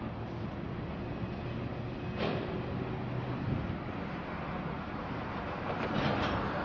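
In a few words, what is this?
freight train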